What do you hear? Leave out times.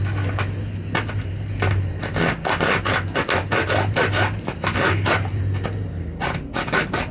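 Small hand saw cutting through the dry, hollow shell of an apple gourd: short, irregular rasping strokes back and forth as the entrance hole for a birdhouse is sawn out.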